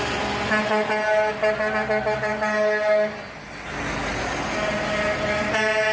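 Air horns of semi-trailer trucks in a passing convoy, sounding two long steady blasts, the first ending about halfway through and the second starting near the end, over the rumble of diesel engines.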